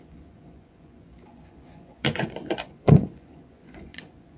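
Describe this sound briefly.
Plastic Lego pieces being handled and pressed together: irregular sharp clicks and small rattles.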